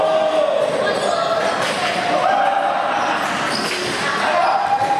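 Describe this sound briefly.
Dodgeballs repeatedly thudding and bouncing off the hard tiled floor and the players during a dodgeball match. Throughout, players and spectators keep up a mix of shouts and chatter that echoes in a large hall.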